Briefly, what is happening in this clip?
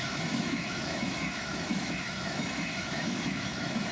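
An intermodal freight train carrying semitrailers on pocket wagons rolls past with a steady rumble of wheels on rail.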